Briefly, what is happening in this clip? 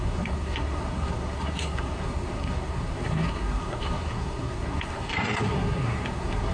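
Metal hand tools, a wrench and sockets, clinking and clicking against metal in scattered, irregular ticks.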